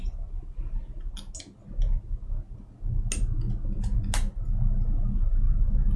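Small, sharp, irregular clicks and scrapes of a precision screwdriver and steel pick prying at the tip contacts inside a Miniware TS100 soldering iron's handle, about ten in all. A low hum comes in a little over two and a half seconds in.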